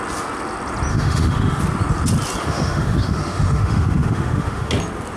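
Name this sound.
footsteps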